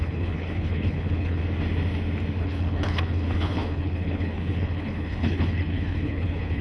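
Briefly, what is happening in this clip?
Inside a KiHa 40 diesel railcar under way: the steady low drone of its diesel engine.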